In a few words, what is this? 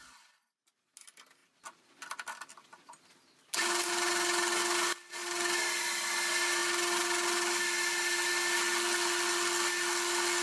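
lathe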